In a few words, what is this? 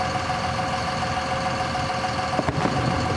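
fireworks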